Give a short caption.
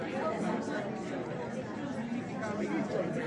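Many people talking at once in a large hall: overlapping table conversations with no single voice standing out.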